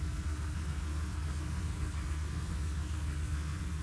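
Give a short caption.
Steady low rumble on the outdoor wildlife-camera microphone.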